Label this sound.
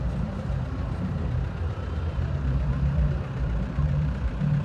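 tractor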